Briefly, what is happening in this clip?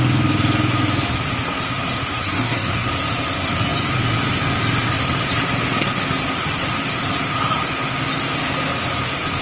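Steady street traffic noise with motor vehicle engines running.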